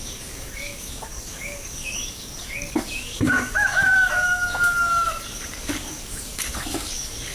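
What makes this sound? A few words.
rooster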